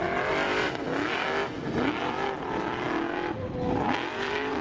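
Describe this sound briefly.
Formula Offroad buggy engine revving hard and unevenly as the buggy claws up a steep sand hill, the pitch rising and falling as the wheels spin.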